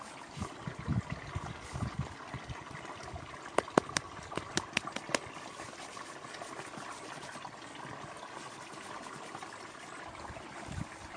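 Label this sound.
hair rubbing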